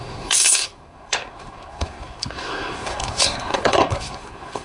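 Saw blade and plastic reciprocating-saw body being handled: a sharp metallic clatter with brief ringing about half a second in, then a few scattered clicks and knocks.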